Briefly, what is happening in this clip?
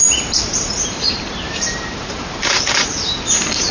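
Small forest birds chirping.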